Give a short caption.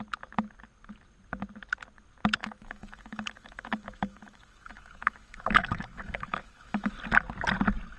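Muddy storm runoff rushing across the ground and splashing close to the microphone.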